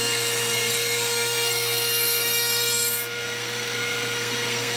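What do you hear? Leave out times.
Table-mounted router motor running at a steady high pitch together with a shop vacuum on the dust-collection hose.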